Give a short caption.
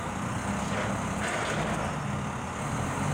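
Front-loader garbage truck (Volvo WX chassis with Labrie Optimizer body) working a dumpster.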